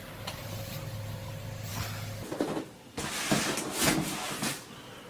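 A low steady hum for the first half, which stops suddenly about two and a half seconds in. Then a cardboard box is handled on a desk, with a quick run of knocks and cardboard rubbing.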